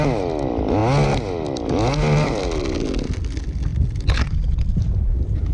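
Two-stroke chainsaw revving up and falling back about once a second, three times, then stopping about three seconds in. After that, wind rumbles on the microphone with a few light knocks.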